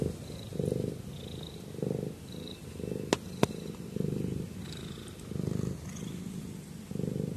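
Domestic cat purring softly and steadily, swelling and easing with each breath: a content cat being petted. Two sharp clicks come close together a little after three seconds in.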